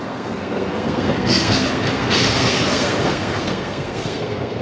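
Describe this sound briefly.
Train horn.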